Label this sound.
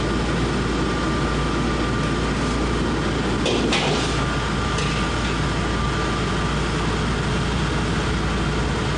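kitchen noise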